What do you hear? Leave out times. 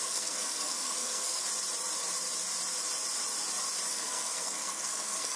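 Large sawmill band saw running, its blade ripping through a log slab with a steady, high hiss.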